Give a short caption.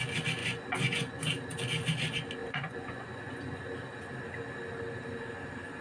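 Wooden pestle grinding fried garlic and shallots into a paste in a shallow clay mortar.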